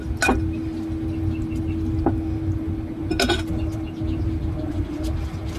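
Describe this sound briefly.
A metal spoon clinks against a ceramic bowl while ground beef is scooped onto a tortilla.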